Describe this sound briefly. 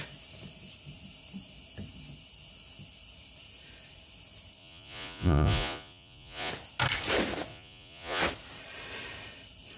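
Handling sounds of small metal lantern parts on a workbench.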